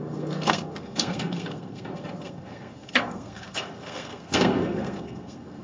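Sharp metal knocks and clunks of a Northwest 80-D crane's steel clutch levers and linkage being worked by hand, four or so separate knocks, the loudest about four and a half seconds in.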